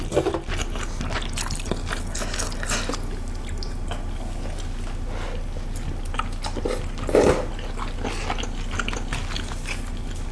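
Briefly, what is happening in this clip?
Close-miked eating sounds: chewing and mouth clicks.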